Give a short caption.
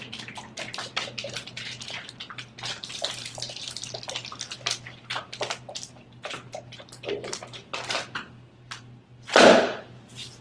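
Paint being squeezed and splattered onto a paper backdrop.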